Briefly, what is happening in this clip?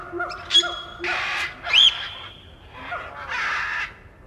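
Animal calls.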